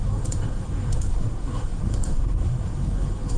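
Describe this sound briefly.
Computer mouse clicking: about seven faint, separate clicks spread through.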